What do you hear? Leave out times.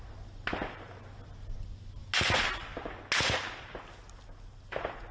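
Small-arms gunfire.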